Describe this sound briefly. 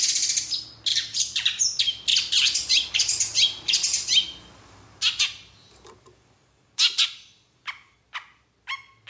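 Long-tailed shrike (cendet) singing loudly.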